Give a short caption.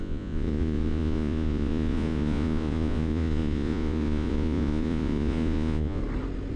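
BMW R1250 GS boxer-twin engine running under way with wind rush. The engine note holds steady, later climbs gradually as the bike accelerates.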